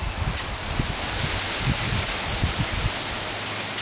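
A plastic bag held over a model steam engine's exhaust rustling and crinkling as the engine's exhaust air fills it. Under it is an irregular low rumble, and two sharp clicks come about a second and a half apart.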